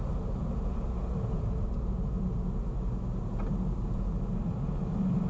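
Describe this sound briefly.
Car driving at steady speed, heard from inside the cabin: a steady low rumble of tyres on asphalt and engine.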